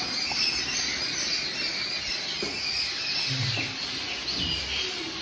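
Small birds chirping: many short, high calls, one after another, over a steady background hiss.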